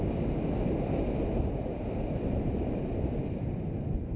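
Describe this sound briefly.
Steady, loud wind buffeting the camera microphone from the airflow of a paraglider in flight.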